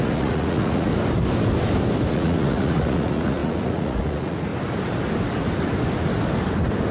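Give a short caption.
Surf breaking and washing up a sand beach: a steady rush of waves that swells and eases slowly.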